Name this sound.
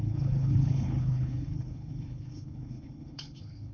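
cat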